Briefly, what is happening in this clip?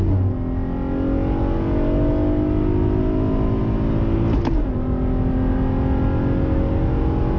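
Acura TL SH-AWD's 3.7-litre V6, heard from inside the cabin, pulling hard under full acceleration through the gears. Its pitch climbs.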